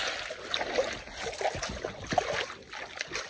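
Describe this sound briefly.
Water sloshing and trickling as a large gold pan is swirled and dipped in shallow muddy water, washing the light sediment out over the rim.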